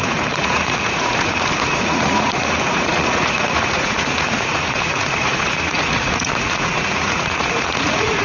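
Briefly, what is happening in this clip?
Steady rain falling, with the scattered ticks of single drops hitting hard surfaces. A steady high-pitched tone runs under it.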